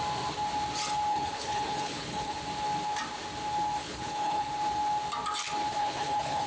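Kitchen machinery giving a steady high whine over a low rumble, with a few short clatters and clinks, one of them about two and a half seconds in as boiled pork bones are tipped into a bin bag.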